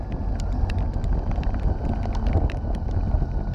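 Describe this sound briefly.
Heavy rain and hail pelting down, a dense, steady hiss broken by many sharp hits.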